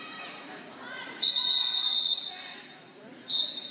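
The wrestling match's end-of-period signal sounding: a shrill, steady high-pitched blast about a second long, then a second, shorter blast near the end, marking the end of the first period.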